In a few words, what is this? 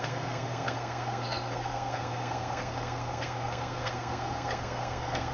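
background hum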